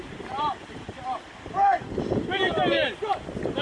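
Several voices shouting short calls around a rugby scrum, the loudest about two seconds in, over wind buffeting the microphone.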